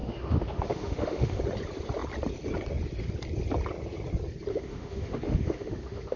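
Choppy water lapping and splashing against the hull of a small wooden boat, with many irregular small knocks. A faint steady hum runs underneath.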